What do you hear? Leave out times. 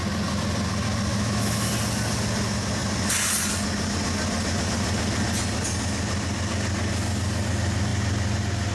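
Norfolk Southern diesel freight locomotives passing close by. The horn sounds.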